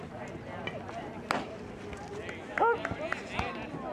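A baseball bat hits a pitched ball with one sharp crack about one and a half seconds in, putting the ball up in the air. Spectators shout a second or so later over steady background chatter.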